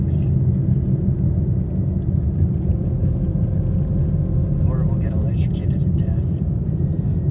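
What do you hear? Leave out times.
Steady low rumble of a car's engine and tyres heard from inside the cabin while driving.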